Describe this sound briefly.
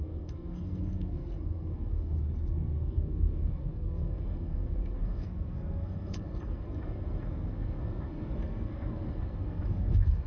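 Steady low road and engine rumble inside a car's cabin while driving in traffic.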